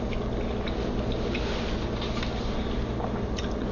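Room tone: a steady low hum with faint, scattered small clicks and ticks.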